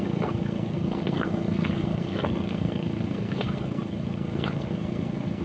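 Small fishing boat on the sea: a low steady hum under light scattered knocks, clicks and small splashes as hands work at the water over the side.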